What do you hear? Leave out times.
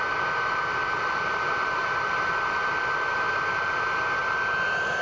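54 mm model turbojet engine running steadily at around 91,000 rpm: a high, steady whine over a broad rush of jet noise.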